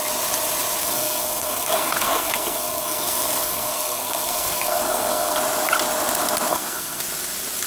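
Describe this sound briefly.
Frying pan sizzling and hissing as nanohana (canola blossoms), bacon and cherry tomatoes are stir-fried with a splash of sake, with chopsticks tapping the pan now and then.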